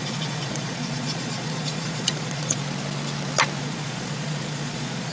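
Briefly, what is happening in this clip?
A few soft clicks from the pen input device writing on the screen: faint ticks.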